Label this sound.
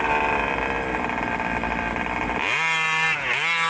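RC car engine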